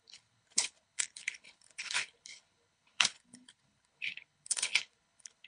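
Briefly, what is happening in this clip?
Handling noise from a black 3D-printed plastic power bank holder: irregular clicks, knocks and scraping as parts are fitted together and a hook-and-loop strap is pulled through its slots.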